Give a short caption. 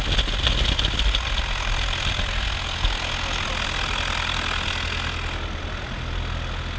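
Light aircraft's piston engine and propeller running at taxi power, heard from inside the cabin.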